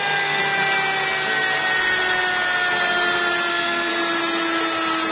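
Brushed universal motor from an automatic washing machine running off the machine on direct 220 V mains: a steady whir with brush hiss and a whine that slides slowly a little lower in pitch. It runs smoothly, showing the motor works.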